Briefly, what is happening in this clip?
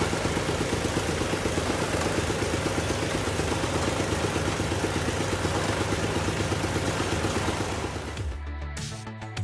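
Engine of a small borehole drilling rig running steadily at constant speed with a fast, even beat, as the rig drills out sand.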